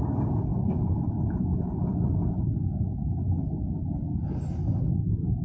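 Mercedes-Benz OM366 straight-six diesel in a 917 truck running steadily with a low rumble, freshly rebuilt with new piston rings and bearings and being run in. A short hiss comes about four and a half seconds in.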